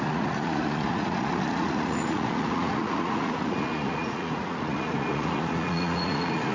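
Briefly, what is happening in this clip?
Steady road traffic at a busy intersection: buses, minibuses and cars idling and moving off, with a low engine hum under continuous road noise.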